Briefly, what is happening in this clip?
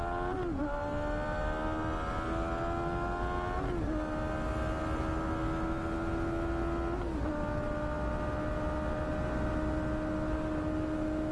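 Benelli 600 motorcycle engine under full throttle, its note climbing steeply.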